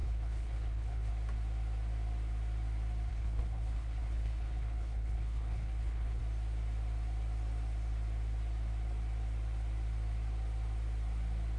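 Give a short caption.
Steady, loud low drone: a deep rumble with several held tones above it, unchanging throughout.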